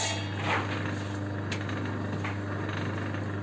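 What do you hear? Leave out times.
Bench-mounted circular saw running steadily and cutting wooden planks into strips.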